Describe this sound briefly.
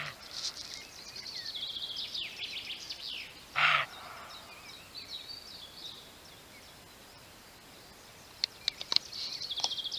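A roe deer buck barking.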